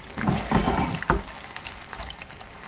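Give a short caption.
Marinated chicken pieces being stirred into a thick masala in a nonstick pan with a plastic spatula: scattered scrapes and taps of the spatula against the pan over a faint sizzle.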